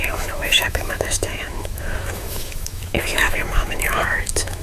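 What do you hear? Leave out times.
Close-miked chewing and mouth sounds from eating soft ravioli, with frequent sharp clicks of a metal fork against the plate.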